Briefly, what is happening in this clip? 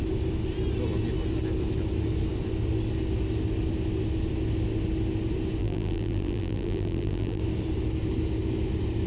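Cabin noise of a Boeing 747-400 Combi taxiing with its GE CF6-80C2 engines at low power: a steady rumble with a constant hum, holding level throughout.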